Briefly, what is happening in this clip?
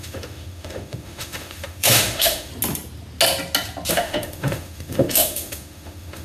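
Metal clinks and clanks of vise grips on a brass fitting and the bench vise as the fitting is turned off a gas regulator.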